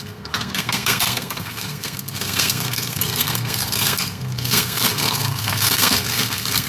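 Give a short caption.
Plastic bags of ground coffee crinkling and rustling as they are handled, opened and closed, with irregular crackly clicks throughout.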